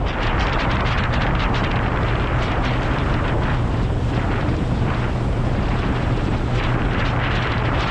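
Speedboat engine running at cruising speed with a steady low drone, under heavy wind buffeting on the microphone.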